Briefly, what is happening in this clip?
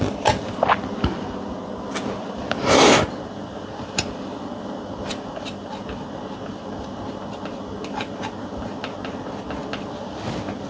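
Steel putty knife scraping and tapping against a metal scraper blade while two-part body filler is mixed and picked up on it.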